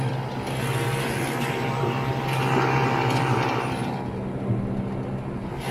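1969 Ski-Doo Olympique's 320cc single-cylinder two-stroke engine running steadily as the snowmobile cruises across the lake, with a rushing hiss over it that rises and falls.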